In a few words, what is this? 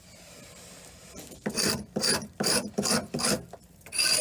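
paint scraper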